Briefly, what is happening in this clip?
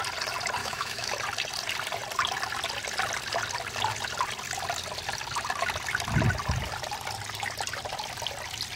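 Water trickling and splashing down a tiered redwood garden fountain, over stacked redwood rounds and stones into a bubbling pool.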